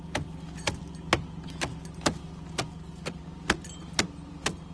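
Car idling with a steady low hum while its indicator relay ticks sharply and evenly, about twice a second, with alternate ticks louder, as with the hazard lights flashing.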